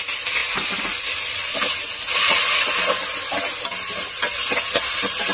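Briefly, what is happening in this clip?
Bone-in chunks of meat sizzling in hot oil in a metal pot, with the clinks and scrapes of a metal ladle stirring them.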